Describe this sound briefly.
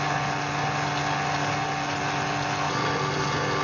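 Metal lathe running under power with its gear train and leadscrew turning, screw-cutting a thread on an EN16T steel stud: a steady mechanical hum with a few faint ticks.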